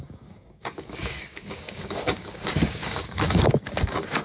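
Rustling, clicking and knocking of firework cake boxes being shifted and handled. About a second of quiet comes first, and there is a louder bump late on.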